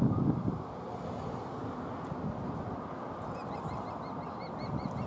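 Osprey calling at the nest: a rapid series of short whistled chirps, about four a second, starting about four seconds in. Underneath runs a low rumble that is loudest just after the start.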